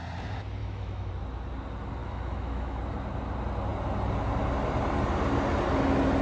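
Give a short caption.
Semi-trailer trucks driving past on a highway: a deep engine drone and tyre noise swell and fade as each one passes.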